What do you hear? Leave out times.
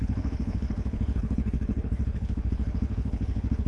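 Motorcycle engine running steadily at low speed as the bike rolls over gravel.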